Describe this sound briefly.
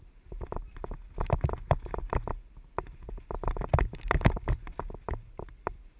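Mountain bike rolling down a rough dirt trail: an irregular run of rattles, clicks and knocks as the wheels go over roots and stones, over a low rumble.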